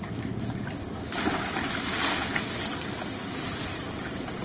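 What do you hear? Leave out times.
Shallow muddy rainwater stream running, with splashing and sloshing as young monkeys wade through it.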